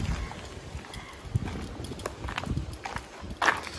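Footsteps on bare dirt and gravel: a run of soft, irregular steps.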